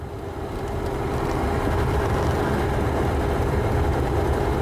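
Interior noise of a car being driven, picked up by its dashcam: a steady low engine and road rumble with a faint steady hum, fading in over the first two seconds.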